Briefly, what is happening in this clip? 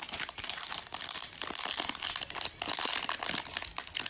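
Foil wrapper of a Panini Prizm Draft Picks trading card pack being torn open and crinkled by hand, a dense run of sharp crackles.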